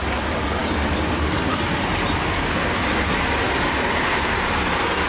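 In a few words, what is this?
rain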